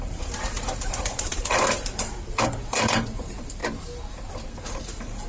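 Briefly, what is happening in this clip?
Small steel parts, a flat bracket and a tension spring, handled and set down on a steel workbench: scattered metal clinks and knocks.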